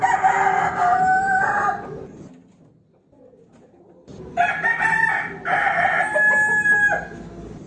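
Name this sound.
rooster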